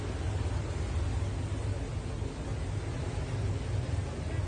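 Wind buffeting the phone's microphone on the open stern of a moving ferry: a loud, uneven low rumble over the steady noise of the boat's engine and churning wake.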